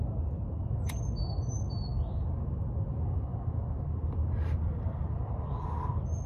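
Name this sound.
bird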